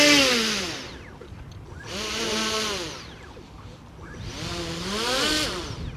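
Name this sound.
boat motor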